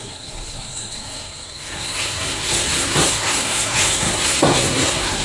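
A chalkboard duster rubbing back and forth across a blackboard, wiping off chalk writing: a scratchy rasp of quick strokes that starts about one and a half seconds in, with two knocks along the way.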